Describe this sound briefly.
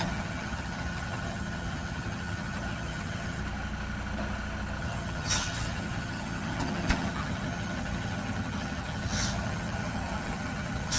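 Heavy truck engine idling steadily, with a few brief hisses.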